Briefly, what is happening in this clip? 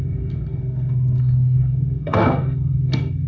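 Sharp clicks and taps of makeup items being handled, a foundation bottle and a brush.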